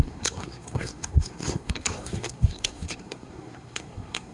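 Close-miked chewing of a mouthful of spicy grilled pork, with irregular wet mouth clicks and smacks that thin out after about three seconds, then a couple of light clicks near the end.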